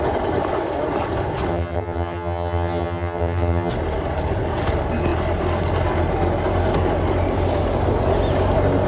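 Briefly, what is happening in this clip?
Small electric motor and gear drivetrain of an MN86K RC crawler running steadily as it drives over dirt, with a low hum, a thin high whine and scattered small clicks.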